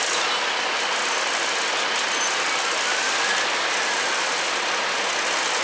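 Three-axle double-decker bus with its engine idling, a steady even running noise that holds the same level throughout.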